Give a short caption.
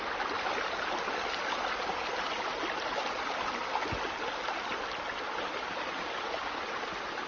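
Steady rush of running water, like water spilling from pool water features into the pool.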